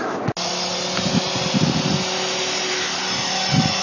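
Electric Blade RC helicopter hovering low, its motor and rotor giving a steady high whine that sets in abruptly about half a second in.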